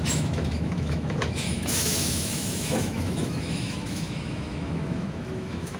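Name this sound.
bus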